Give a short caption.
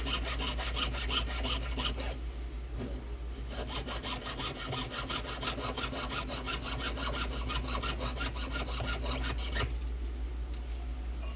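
Jeweler's saw with a fine blade cutting 14-gauge copper sheet on a wooden bench pin: quick, even back-and-forth strokes.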